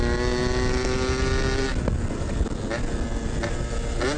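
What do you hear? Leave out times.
Yamaha F1ZR's 110 cc two-stroke single-cylinder engine pulling through the gears. The pitch climbs in each gear and drops sharply at each shift.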